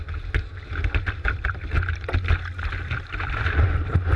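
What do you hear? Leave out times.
Kiteboard planing over choppy water, heard from a board-mounted GoPro: steady rushing and splashing of water with a constant low rumble.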